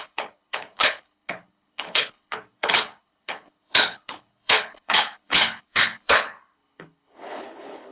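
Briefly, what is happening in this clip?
Small magnetic balls clicking and clattering as strips of them snap onto a sheet of balls: sharp clicks, single and in quick runs, with short pauses between.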